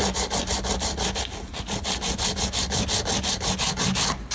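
Hand nail file rasping quickly back and forth against a sculptured odorless acrylic nail, about six strokes a second, shaping the lower arch of the cured nail. The strokes stop briefly near the end.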